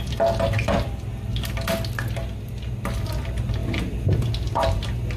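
Metal spoon clinking and scraping against a nonstick frying pan, a few sharp ringing taps, over a faint sizzle of oil with a garlic clove frying in it.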